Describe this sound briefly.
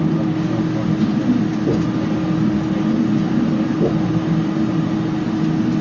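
Bus engine and road noise droning steadily from inside the cabin at highway speed.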